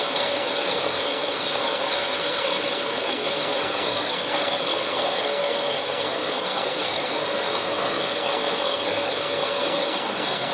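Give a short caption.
Makita DSL801 18 V brushless long-reach drywall sander running steadily as it sands a plaster wall and ceiling, together with the air rush of the dust extractor drawing through its hose. A constant motor whine sits over the rushing noise throughout.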